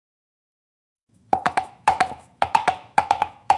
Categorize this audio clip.
Sound effects > Animals